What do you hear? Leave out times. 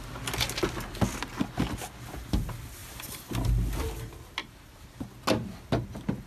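Irregular knocks, clicks and rustles of things being handled and shifted close to the microphone.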